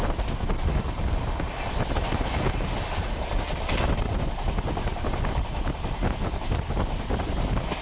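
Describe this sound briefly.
Wind buffeting the microphone over the steady running rumble of a moving passenger train.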